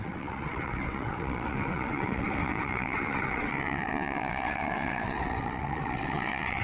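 Street traffic: vehicle engine and tyre noise, swelling over the first few seconds and then holding steady.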